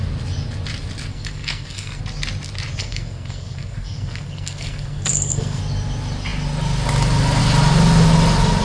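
A cat eating dry kibble from a plastic tub: a run of small crunches and clicks over the first five seconds or so. A steady low rumble underlies it and swells near the end.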